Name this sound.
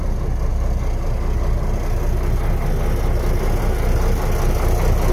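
truck engine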